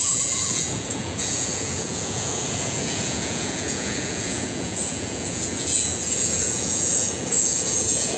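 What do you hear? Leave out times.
Intermodal freight cars loaded with containers and trailers rolling past on curved track, their wheels making a steady noise on the rails.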